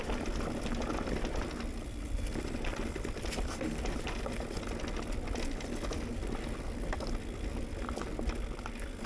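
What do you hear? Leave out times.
Mountain bike riding down a dirt trail: tyres rolling over dirt and gravel with the bike rattling and clicking over bumps, under a low rumble of wind on the microphone.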